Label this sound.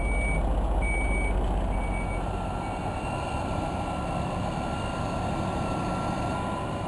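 fire truck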